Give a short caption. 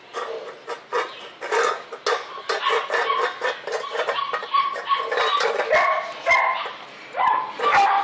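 A dog barking and yipping again and again, with sharp clinks of a stainless steel food bowl as a Rottweiler puppy eats from it.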